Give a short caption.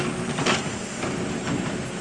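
Hyundai crawler excavator's diesel engine running steadily, puffing black smoke under hydraulic load as the boom swings and the bucket drops into the pit.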